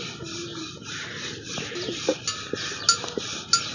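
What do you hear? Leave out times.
Wooden rolling pin rolling out paratha dough on a floured wooden board: a soft rumbling rustle with scattered light knocks and clicks of the pin against the board.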